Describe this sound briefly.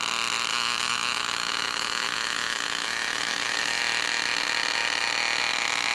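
Radio-controlled scale model helicopter in flight: its small engine and rotor give a steady high-pitched whine.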